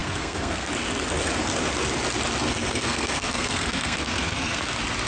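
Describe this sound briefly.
HO scale model freight train, a pair of SD60F locomotives hauling freight cars, rolling past close by.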